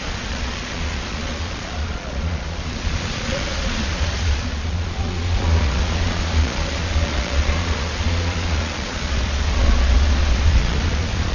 E Randolph St, Chicago, IL, USA - Street Level Fountain
Walking the length of the Aon fountain at street level looking into the sunken plaza